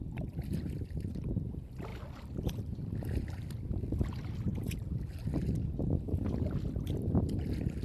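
Kayak paddle blades dipping and splashing in repeated strokes, water dripping off them, over a steady rumble of wind buffeting the microphone.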